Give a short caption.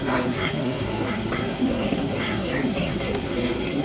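Hens in a pen calling in short, scattered high notes, over a steady hum.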